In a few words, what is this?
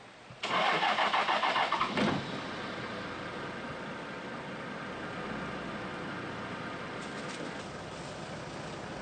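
car engine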